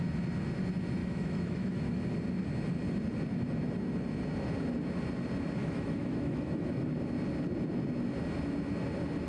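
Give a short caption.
Boeing 787-9 cabin noise on the ground before takeoff: a steady low rumble of the jet engines at idle and the air system.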